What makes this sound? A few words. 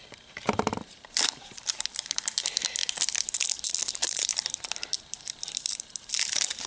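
candy wrapper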